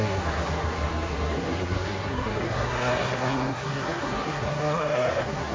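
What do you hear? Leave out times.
Double-decker Hong Kong tram passing close on curved track, sped up to double speed.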